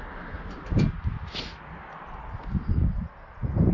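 Water trickling along a newly hung metal rain gutter during a flow test, running off freely down its slope. Wind rumbles on the microphone, with short low thumps about a second in and near the end.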